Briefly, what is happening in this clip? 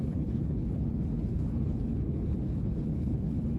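Steady low rumble of a Boeing 737-800's CFM56-7B jet engines and rolling airframe, heard inside the cabin as the airliner taxis toward the runway before takeoff.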